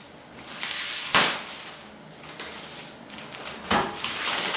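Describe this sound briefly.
Plastic mailing wrap and packing tape being torn and crinkled off a parcel, in irregular rustling rips.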